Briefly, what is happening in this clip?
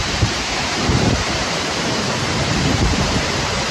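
Steady rushing roar of a tall waterfall, with wind buffeting the microphone in irregular low gusts and a few brief knocks.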